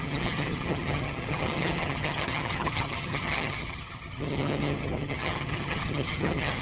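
Wind buffeting a GoPro's microphone on a fast downhill mountain-bike descent, with knobby tyres crunching over loose dirt and gravel and the bike clattering over bumps. The rushing eases briefly about four seconds in, then picks up again.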